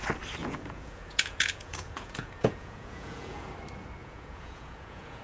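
Sharp clicks and taps from small plastic and metal laptop parts being handled while the motherboard is pressed into place: several in quick succession over the first few seconds, the loudest about two and a half seconds in.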